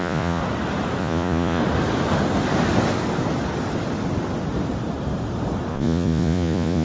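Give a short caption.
Ocean surf: small waves breaking and washing up a sandy beach.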